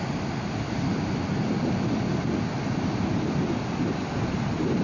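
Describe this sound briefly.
Waterfall in heavy flood, its water rushing in a steady, even roar.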